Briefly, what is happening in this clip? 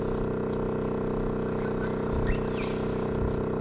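Boat motor running steadily, a low even hum.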